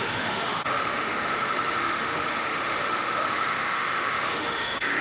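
Engine and road noise from inside a moving old bus, running steadily. The sound changes abruptly at a cut about a second in and again near the end.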